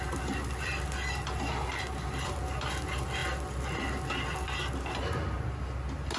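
A dosa sizzling on a hot tawa while a flat metal spatula scrapes underneath to loosen and lift it, with a sharp knock near the end.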